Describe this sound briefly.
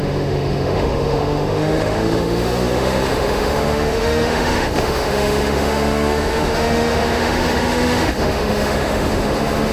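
Racing motorcycle's engine at speed on track, heard onboard, its pitch repeatedly climbing under throttle and dropping sharply as it shifts and brakes for corners.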